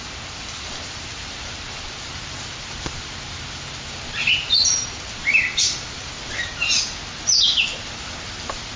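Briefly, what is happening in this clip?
Small songbirds calling.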